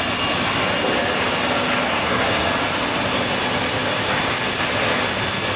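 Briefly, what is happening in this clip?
Four-head horizontal lath resaw machine running: a steady, loud rush of its motors and spinning saw heads with several constant whining tones.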